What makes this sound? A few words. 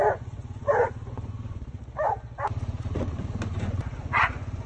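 dog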